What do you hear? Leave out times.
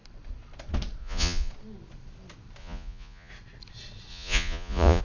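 A series of knocks and scraping bumps.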